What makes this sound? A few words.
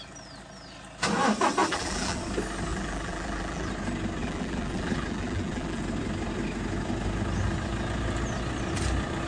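car engine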